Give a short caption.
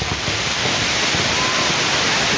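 Fireworks going off in a dense barrage.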